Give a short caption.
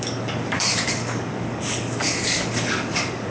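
Light tabletop handling sounds of solar cells and a pen on a paper template: a small click.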